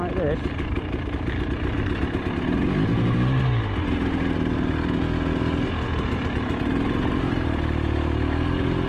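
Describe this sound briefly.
Trail motorcycle engine running under way.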